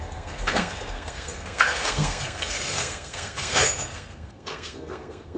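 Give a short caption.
A plastic hardware bag being handled and torn open.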